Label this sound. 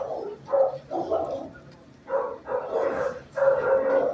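dog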